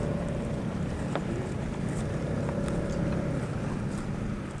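A boat engine runs steadily with an even hum, and a few sharp clicks sound over it, the clearest about a second in. The hum fades out near the end.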